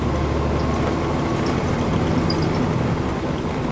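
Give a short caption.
Inside a 2010 NABI 40-SFW transit bus pulling away from a stop.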